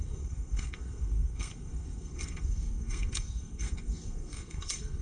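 E-bike freehub turned by hand, its pawls ratcheting in about a dozen sharp, irregularly spaced clicks. The freehub still slips at times after repair.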